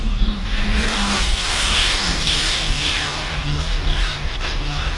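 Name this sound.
race vehicle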